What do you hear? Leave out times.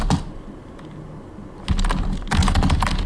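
Typing on a computer keyboard: fast, uneven runs of keystrokes.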